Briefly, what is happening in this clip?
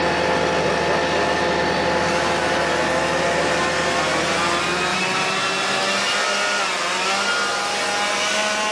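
Steady drone of fire-brigade vehicle engines and machinery running.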